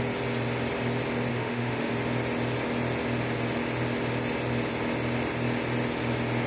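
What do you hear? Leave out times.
Band sawmill's machinery running steadily with a continuous engine-like hum.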